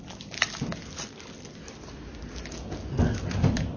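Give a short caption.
Camera handling noise.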